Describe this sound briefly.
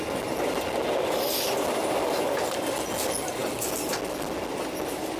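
Argo Parahyangan passenger coach running at speed, heard from inside.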